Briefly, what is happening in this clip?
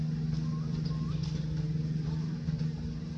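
A steady low mechanical hum, like a motor running, with a few faint clicks and short faint chirps.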